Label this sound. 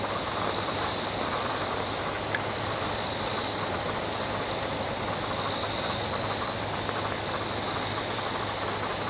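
cricket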